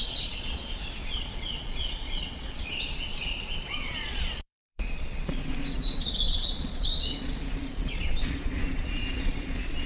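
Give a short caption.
Several songbirds singing at once, a dense spring woodland chorus of overlapping chirps and trills.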